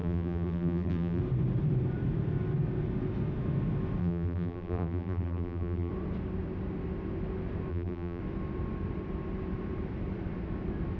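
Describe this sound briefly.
JR 201 series electric train running, heard from on board.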